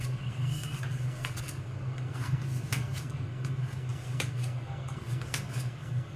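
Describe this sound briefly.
Knife cutting through soft steamed dhokla in a steel tin, making scattered light clicks and scrapes where the blade meets the metal, over a steady low hum.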